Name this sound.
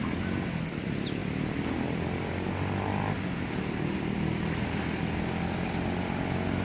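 engine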